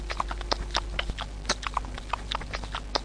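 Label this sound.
clicks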